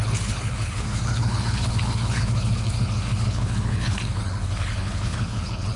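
Dual-rear-wheel pickup truck engine running steadily under load, a loud low rumble, as it tows a heavy container-home trailer at crawling speed.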